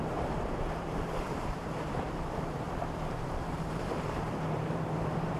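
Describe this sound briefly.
Wind buffeting the microphone over the wash of waves.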